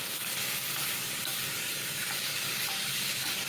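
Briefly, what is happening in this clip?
Sliced cucumber, carrot and mushroom sizzling as they stir-fry in a nonstick pot, with a wooden spatula scraping and tapping against the pan as they are turned.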